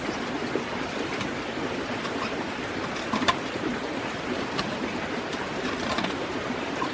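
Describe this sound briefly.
Large jungle knife cutting and tapping into a green bamboo tube, a scatter of sharp, irregular knocks and chops, over a steady rushing background noise like running water.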